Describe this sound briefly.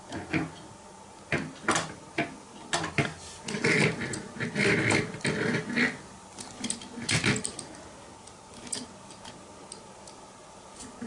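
Plastic K'nex rods and connectors being handled and snapped together: faint, irregular clicks and rattles.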